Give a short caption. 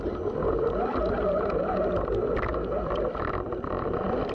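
Radio-controlled rock crawler driving through a shallow creek, heard from its own onboard camera: the electric motor and drivetrain whine along with splashing water, and the sound drops away briefly several times.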